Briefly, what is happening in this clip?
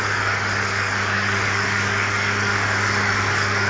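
Caterpillar D6R XL crawler bulldozer's diesel engine running hard as the machine pushes dirt.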